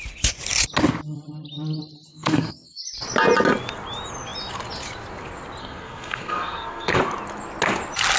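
A heavy knife chopping through a lamb carcass on a wooden block: a series of sharp, irregularly spaced chops, with birds chirping faintly between them. Near the end, a dense crackling sizzle of meat frying takes over.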